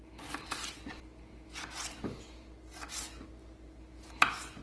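Kitchen knife slicing through a raw potato on a wooden cutting board, cutting it into French-fry strips: four slow cuts about a second apart, the last ending in a sharp tap.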